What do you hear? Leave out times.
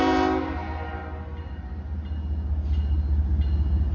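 Horn of BNSF 8040, the lead diesel locomotive of an approaching grain train, blowing two long blasts.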